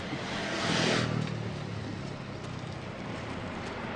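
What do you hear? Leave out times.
Road traffic going by.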